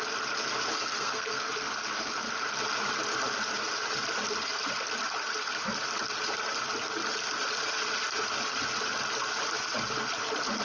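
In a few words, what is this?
boat hull water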